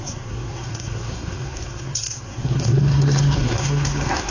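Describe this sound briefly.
Clear plastic bags crinkling and rustling as hands open them and handle the small Beyblade parts inside, with scattered small clicks of plastic pieces.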